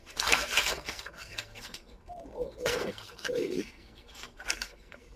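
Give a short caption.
Sheets of sublimation transfer paper rustling and crinkling in short bursts as they are peeled off a satin stole and handled.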